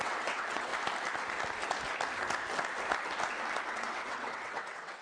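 Audience applauding: a steady patter of many hand claps that starts to die down near the end.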